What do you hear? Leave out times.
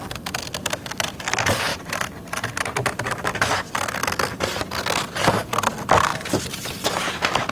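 Scissors snipping through cardstock in irregular cuts, with the paper rustling as the sheet is turned between cuts.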